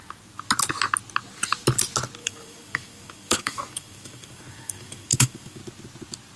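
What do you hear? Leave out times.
Keystrokes on a computer keyboard: irregular runs of light clicks with short pauses between them as a line of code is typed.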